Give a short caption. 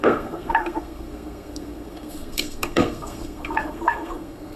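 Metal spatula stirring powdered pearl colorant into liquid plastisol in a glass measuring cup, clinking against the glass in quick runs of rapid taps, with single sharp clicks between the runs. A faint steady hum underneath.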